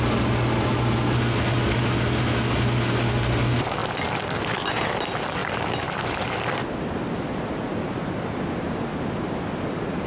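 A steady machine hum with a low tone for about four seconds. Then a spatula stirring rice cakes in thick red sauce in a steel pot, with scraping and clicking for about three seconds. After that, quieter steady background noise.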